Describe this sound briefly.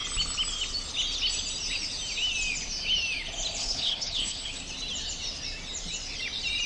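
Many songbirds singing together in a spring dawn chorus, a dense, unbroken mix of chirps and trills.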